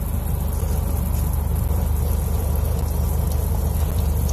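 Water running steadily from a sink faucet, a continuous hiss with a low hum beneath it.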